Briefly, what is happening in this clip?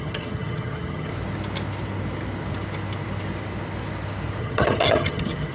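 Metal lathe cutting a small worm thread on a steel rod.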